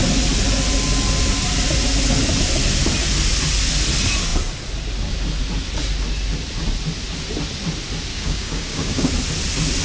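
Steam-hauled heritage passenger train running along the line: a constant low rumble and rattle of the carriage, with a hiss over it. The hiss drops away about four seconds in and comes back near the end.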